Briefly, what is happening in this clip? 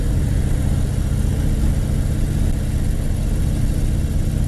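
Harley-Davidson Fat Bob's V-twin engine running steadily while the motorcycle cruises along a street.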